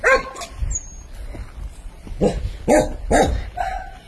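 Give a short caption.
A dog barking, about six short barks with pauses between them.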